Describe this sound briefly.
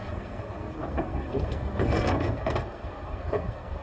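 Diesel engine of a Caterpillar hydraulic excavator running steadily as it digs and loads soil into a dump truck.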